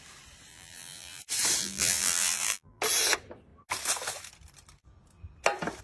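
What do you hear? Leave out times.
A large sea snail being handled and pried from its shell on a wet, hard surface: a run of sharp clicks and knocks of shell, with wet squishing of the flesh.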